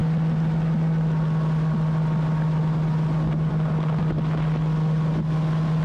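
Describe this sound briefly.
Bass boat's outboard motor running at a steady, high cruising speed, with wind rushing over the microphone.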